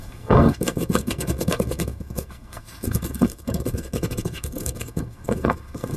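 A single heavy thump about half a second in, as the old electric motor in its steel bracket is set down on the bench. Then a run of quick, scratchy scraping strokes as its grimy end housing is scrubbed with a hand-held metal tool.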